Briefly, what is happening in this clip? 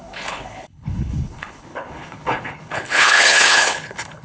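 Handling noise from a handheld camera being picked up and moved: scattered rustles, clicks and a low thump.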